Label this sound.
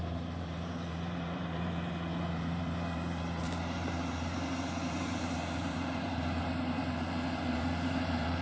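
tractor engine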